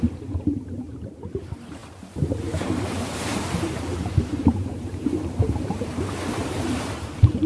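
Ocean waves washing, the surf hiss swelling and fading twice over a low, choppy rumble of water. The sound rises suddenly about two and a half seconds in.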